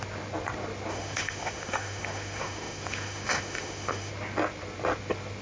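Close-up mouth sounds of a person eating by hand: chewing with irregular wet smacks and clicks, a few louder than the rest, over a faint steady low hum.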